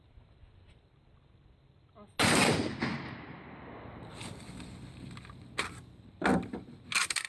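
A single shot from a Saiga-12 12-gauge semi-automatic shotgun firing a slug, about two seconds in, its report echoing away over about two seconds. A few shorter, sharp knocks and clatter follow near the end.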